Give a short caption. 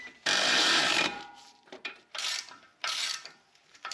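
Cordless electric ratchet running in five short bursts.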